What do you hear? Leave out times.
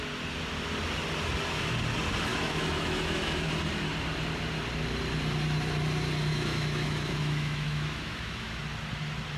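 Passing motor traffic.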